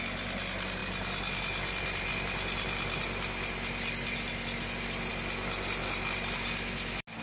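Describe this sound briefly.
Jacobsen Super LF 1880 fairway mower running steadily with its cutting reels spun backwards for backlapping while lapping compound is brushed on. No friction or grinding is heard from the first reel: it is not making contact with its bedknife.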